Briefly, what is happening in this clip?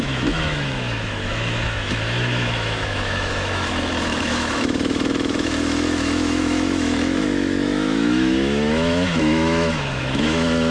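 KTM 300 XC-W two-stroke dirt bike engine heard from the rider's seat, revving up again and again as the throttle is opened and shut on tight trail.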